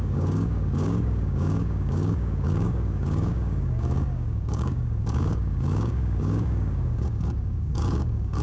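Exhaust of a Chevrolet 305 small-block V8, heard close at the tailpipe, running just after start-up while oil is sucked into its intake through a hose. It runs unevenly, its note wavering with a regular pulse about twice a second.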